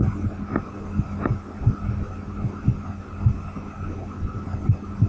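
Irregular soft clicks and thumps from a computer mouse being clicked and its scroll wheel turned, over a steady electrical hum.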